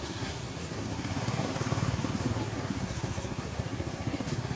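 A motor engine running steadily with a fast, even pulse, getting louder about one and a half seconds in, with a single sharp click near the end.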